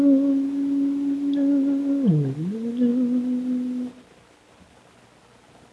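An a cappella voice humming a long held note, with a quick slide down in pitch and back up about two seconds in, stopping a little over three and a half seconds in.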